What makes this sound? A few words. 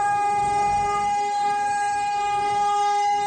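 train horn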